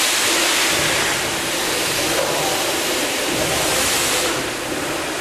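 Gimson steam beam engine hissing loudly as steam escapes, over the low rumble of the running engine. The hiss swells at the start and again about three and a half seconds in.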